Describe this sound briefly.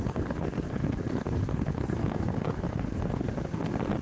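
Electric motorcycle's Briggs & Stratton Etek motor whining at a steady high pitch as the bike pulls away and rides.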